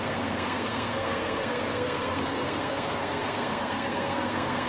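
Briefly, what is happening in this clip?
A lash-up of GE C40-9W and C40-9 diesel-electric freight locomotives passing one after another at close range, their 16-cylinder engines running loud and steady as they pull a departing freight train.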